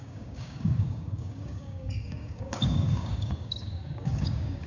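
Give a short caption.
Badminton doubles rally: court shoes squeaking sharply on the wooden hall floor and feet thudding as players lunge, with crisp racket strikes on the shuttlecock.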